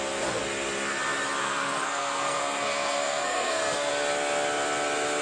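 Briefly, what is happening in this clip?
Onboard sound of a NASCAR Sprint Cup Chevrolet stock car's pushrod V8 held at full throttle: a steady high-revving drone from inside the cockpit, its pitch rising and falling only slightly.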